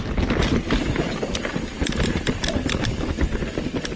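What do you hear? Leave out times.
Mountain bike rolling down a rooty dirt singletrack.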